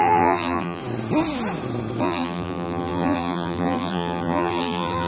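Motors of radio-controlled off-road racing trucks whining up and down in pitch, over and over, as they accelerate and brake around the track, several overlapping. Near the end one motor holds a steadier pitch.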